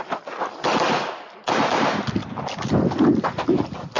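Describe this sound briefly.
Rapid 9mm pistol shots from a CZ Shadow 2, fired mostly in quick pairs.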